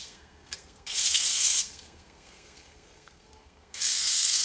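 Aerosol can of brake parts cleaner sprayed through its straw in short bursts: one cutting off at the very start, a brief one about a second in, and a longer one near the end.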